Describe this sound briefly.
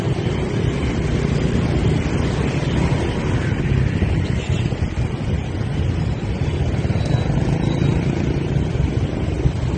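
Wind buffeting the microphone in a steady low rumble while cycling, over the running of motor scooters in the traffic close ahead.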